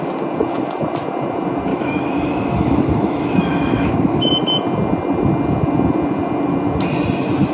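Powered deck cover over a sports boat's cockpit opening on its electric drive, with a steady motor hum throughout. Two short high beeps come about four seconds in.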